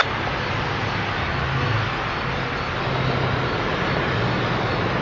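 Steady low rumble of a diesel locomotive moving a freight train slowly through the yard. Just after the start, a scanner radio transmission cuts off with a squelch click.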